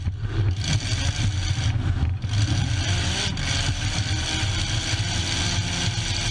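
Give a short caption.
Bump-and-run derby car's engine running hard, heard from inside the stripped cab: a steady low drone with the revs rising and falling again and again as the driver works the throttle, and scattered short knocks and rattles.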